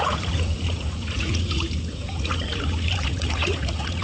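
Shallow pond water sloshing and trickling as hands grope for fish inside bamboo polo fish traps. One louder splash right at the start, then soft, scattered small splashes and drips.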